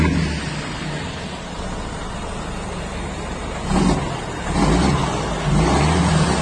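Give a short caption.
Volvo FH13 500's 13-litre straight-six diesel running through an open exhaust system, blipped a few times quickly.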